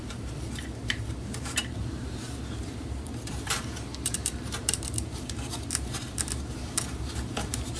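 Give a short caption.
Scattered light clicks and taps from hands working wires and a grommet through a hole in a box, over a steady low hum.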